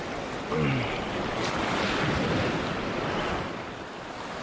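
Sea surf washing and breaking over shore rocks, swelling about two seconds in, with wind buffeting the microphone. A short falling vocal grunt cuts in about a second in.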